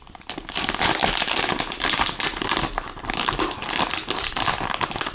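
Crinkling and crackling of a silvery, foil-like plastic bag being opened and handled, starting about half a second in and going on in quick sharp rustles.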